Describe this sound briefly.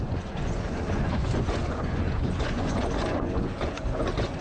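Wind buffeting the microphone over the steady rumble of a mountain bike riding a dirt trail at speed, with frequent rattles and knocks from the bike over rough ground.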